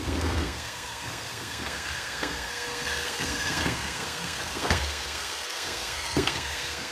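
iRobot Roomba 675 robot vacuum running as it drives across a wood floor searching for its dock, its motors whirring steadily, with a few soft knocks along the way.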